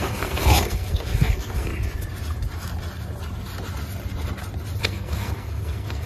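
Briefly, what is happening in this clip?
Canister oil filter housing cap on a Ram EcoDiesel being turned loose by hand: faint scraping and clicking.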